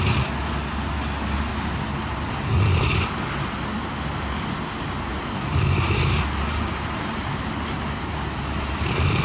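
Great Pyrenees snoring in deep sleep: four snores about three seconds apart, one with each breath, over a steady background hum.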